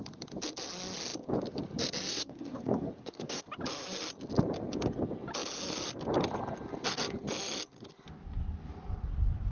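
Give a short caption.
Hand ratchet wrench tightening the flange nuts on a fire hydrant extension.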